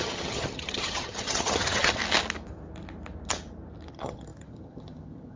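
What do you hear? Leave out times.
Paper fast-food packaging crinkling and rustling as it is handled and unwrapped, in repeated bursts.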